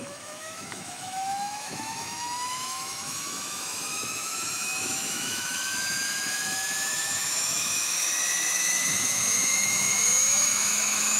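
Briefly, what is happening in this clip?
Macrozz X7 radio-controlled model helicopter spooling up on the ground.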